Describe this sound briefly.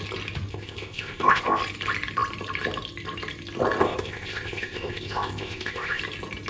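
Water running from a kitchen tap and splashing unevenly in a sink.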